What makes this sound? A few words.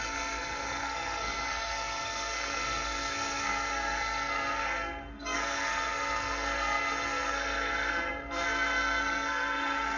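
train horn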